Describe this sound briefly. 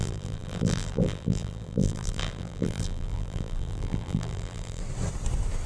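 Whiteboard marker writing on the board: a quick run of short strokes and taps.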